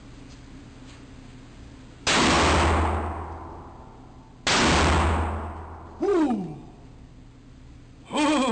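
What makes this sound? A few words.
shotgun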